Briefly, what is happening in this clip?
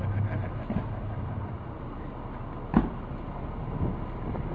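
Steady low rumble of a slowly moving vehicle's engine and road noise, heard from inside the cab.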